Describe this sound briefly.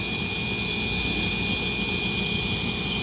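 Ex-Keio Inokashira Line electric railcar standing at the platform, its on-board equipment humming steadily with a thin high whine. A few faint clicks.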